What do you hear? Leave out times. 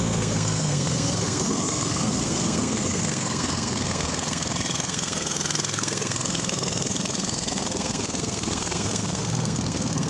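Motorboat engine running with a steady hum.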